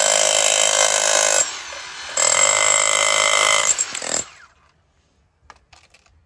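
Bosch 18-volt cordless rotary hammer drilling a 40 mm hole into concrete in hammer mode. It runs steadily for about two seconds, lets off briefly, then runs for about two more seconds and stops about four and a half seconds in.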